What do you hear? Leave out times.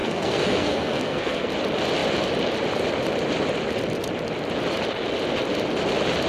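Wind rushing over a goggle-mounted camera's microphone during a downhill ski run, mixed with the hiss of Vectorglide Butterknife skis sliding through fresh snow.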